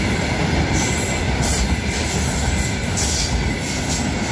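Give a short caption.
Container flat wagons of a freight train rolling past: a steady rumble of steel wheels on the rails, with scattered sharp high-pitched clicks and squeals from the wheels.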